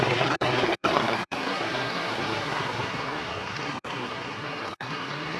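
Steady running noise of a vehicle engine, a low hum under a wide hiss, with several brief dropouts where the sound cuts out completely.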